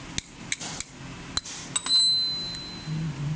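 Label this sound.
sewing machine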